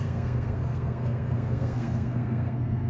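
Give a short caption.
Montgomery hydraulic elevator descending, heard from inside the cab: a steady low hum and rumble that holds even for the whole ride.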